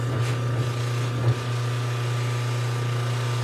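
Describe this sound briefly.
Electric buffer motor running with a steady low hum while an aluminium forged piston crown is pressed against the spinning buffing wheel and polished.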